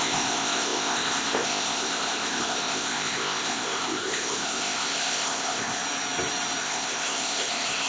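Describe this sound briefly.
Shark upright vacuum cleaner running steadily, sucking through its hose and a slim attachment pushed under a refrigerator.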